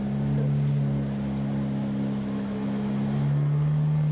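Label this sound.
boat engine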